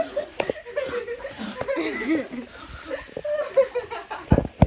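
Children laughing and chuckling, with two dull thumps close together near the end.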